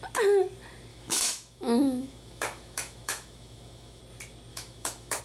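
Children's short excited exclamations with a loud sharp smack about a second in, followed by a scattering of about seven light, sharp hand claps and slaps.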